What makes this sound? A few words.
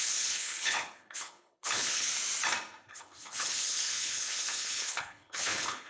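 pressure cooker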